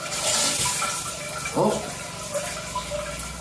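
Toilet-seat bidet attachment running its front-wash spray, a steady hiss of water. The water supply has only just been turned back on, so the pressure is still building and the spray starts weakly.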